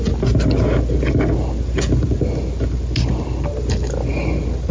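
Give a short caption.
Small ice cubes handled in a silicone pop-it fidget toy: a handful of scattered sharp clicks of ice knocking against silicone and against other ice, with soft rubbing and shuffling in between.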